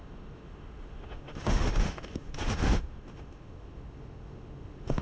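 A rabbit's face and fur rubbing and bumping against the camera, heard as loud scraping rustles right on the microphone: two longer scrapes about one and a half and two and a half seconds in, and two quick knocks near the end, over a steady low rumble.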